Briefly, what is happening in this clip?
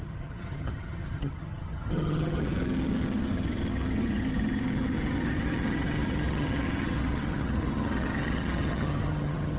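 A vehicle on the move: a steady low engine and road rumble that slowly grows louder.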